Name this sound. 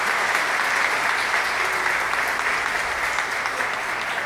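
applause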